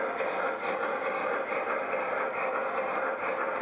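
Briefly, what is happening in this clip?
Large-scale model freight cars rolling past on track: a steady rolling noise of the wheels on the rails.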